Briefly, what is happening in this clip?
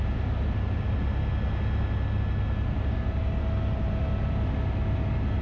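Helicopter in flight, heard from inside the cabin: a loud, steady drone with thin, steady high whining tones over it.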